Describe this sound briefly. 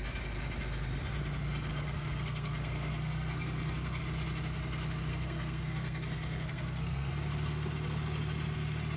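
Diesel engine of a small Komatsu D20P crawler bulldozer working steadily.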